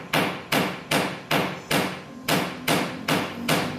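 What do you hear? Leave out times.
Hand hammer forging a red-hot strip of bearing steel on a thick steel disc used as an anvil.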